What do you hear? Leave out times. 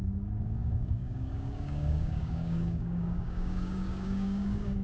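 Fiat Panda 4x4 with a swapped Abarth T-Jet turbo engine accelerating hard uphill, heard from the cabin over a heavy low rumble.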